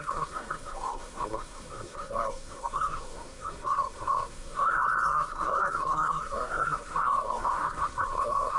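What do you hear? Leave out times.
A flock of birds calling, many short calls overlapping continuously.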